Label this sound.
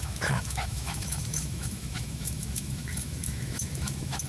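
dog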